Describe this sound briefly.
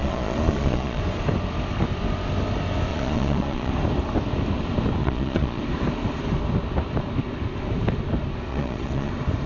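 Wind buffeting the microphone on a Piaggio Beverly 300 scooter under way, with the engine and road noise running steadily underneath. Faint tones slide up and down in pitch now and then.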